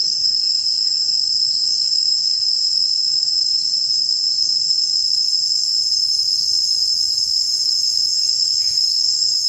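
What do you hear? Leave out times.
Loud, steady, high-pitched insect chorus.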